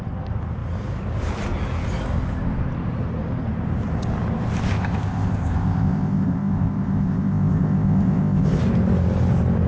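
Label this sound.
engine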